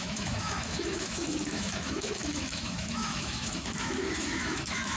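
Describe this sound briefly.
A flock of domestic high-flying pigeons cooing, many low, wavering coos repeating and overlapping one another without a break.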